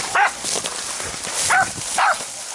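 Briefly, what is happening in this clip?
Pig-hunting dogs, Jack Russell terriers among them, barking in rapid bursts at a feral boar they are holding at bay.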